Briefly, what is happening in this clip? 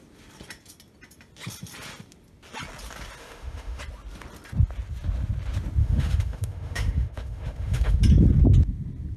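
Irregular thumps and knocks from a ladder treestand being handled, with boots crunching and stepping in deep snow.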